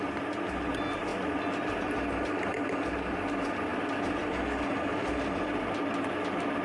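Electric stand mixer running steadily at low speed, its beater churning butter-sugar-egg cookie dough. The motor keeps a constant hum.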